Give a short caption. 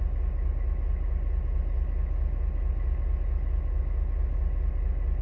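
Diesel engine of a Taiwan Railway R20-class diesel-electric locomotive idling while standing still: a steady, heavy low rumble with a thin steady whine on top.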